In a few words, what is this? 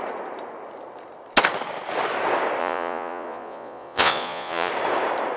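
gunshot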